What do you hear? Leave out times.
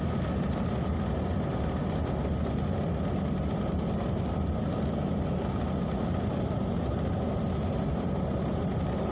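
Steady car-cabin noise from a car driving at road speed: a constant low engine and tyre rumble.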